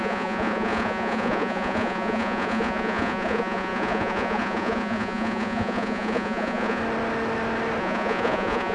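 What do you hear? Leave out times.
Motor and propeller of a small aircraft running steadily, recorded from a camera on board, a constant drone over heavy wind rush.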